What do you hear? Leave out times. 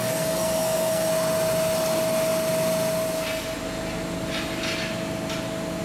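Edwards Pearson 500-ton CNC hydraulic press brake running.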